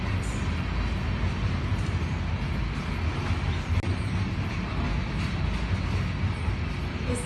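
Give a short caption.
Ferrosur freight train cars rolling past on the rails, a steady low rumble that runs on without pause.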